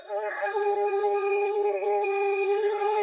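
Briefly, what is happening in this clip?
Conch shell (shankh) blown in a long, steady, horn-like note.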